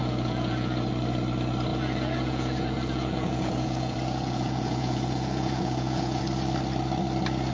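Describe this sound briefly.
Portable fire pump's engine running flat out at high, steady revs.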